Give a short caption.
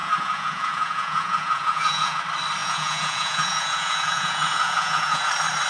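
Sound-fitted 00 gauge model train approaching and running past: a steady sound-chip engine with the rattle and clatter of the model's wheels on the track, growing louder as it nears.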